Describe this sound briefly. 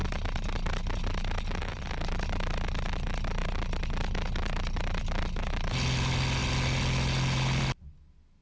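Corvair 3.0 L air-cooled flat-six aircraft engine running on the ground while its ignition timing is set. It runs loud, with its speed shifting a few times.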